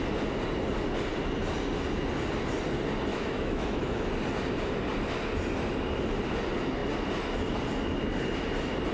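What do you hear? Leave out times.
R160A subway train pulling out of the station and running past along the platform: a loud, steady rumble of steel wheels on rail with clickety-clack over the rail joints and a faint high motor whine.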